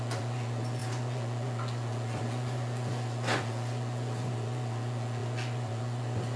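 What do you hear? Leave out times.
Stacked washer-dryer running with a steady electric hum, over scattered knocks and clunks of laundry and closet handling.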